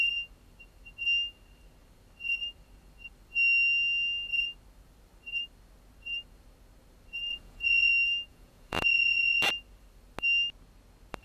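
Short high-pitched squeaks repeating at uneven spacing, some brief and one held for about a second. This is the tonal squeak isolated by NMF source separation, with the clicks and transients removed. About eight and a half seconds in, sharp clicks join the squeaks as the separated components are played back summed together.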